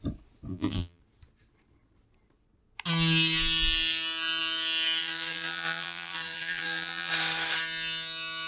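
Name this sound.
electric shaver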